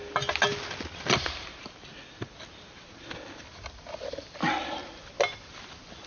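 Clamshell post hole digger driven into gravelly soil: a sharp strike of the blades about a second in, the loudest sound, with smaller clicks before it, then a scraping crunch and another sharp strike near the end as the jaws are worked and a load is lifted.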